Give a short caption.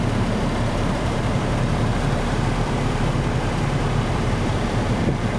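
2008 Peterbilt 340 dump truck's diesel engine idling steadily; the character of the engine note changes abruptly a few times.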